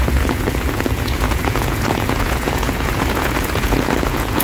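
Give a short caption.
Steady heavy rain falling and splashing.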